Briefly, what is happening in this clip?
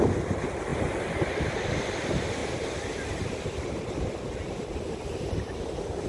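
Big ocean waves breaking on the beach.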